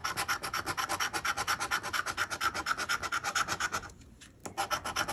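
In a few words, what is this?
scratch-off ticket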